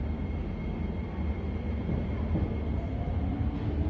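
Singapore MRT electric train at the station platform: a steady rumble, and a motor whine that comes in about three seconds in.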